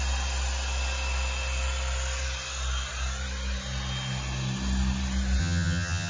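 Electric car polisher with a foam pad running steadily, buffing paint with cutting compound to remove fine scratches.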